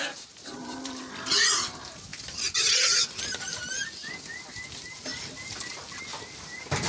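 A pen of pigs squealing and grunting, with two loud, harsh squeals about one and a half and two and a half seconds in and a lower call near the end.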